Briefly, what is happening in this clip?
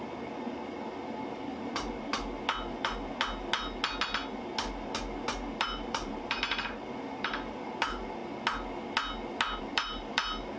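Blacksmith's hand hammer striking spring steel on an anvil while forging a knife blade.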